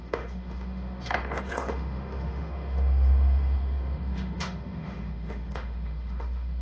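Scattered small clicks and taps of a knife cutting into a guava and of fruit being handled, over a steady low hum that swells about three seconds in.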